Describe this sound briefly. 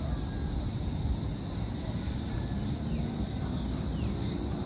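Outdoor ambience under an approaching thunderstorm.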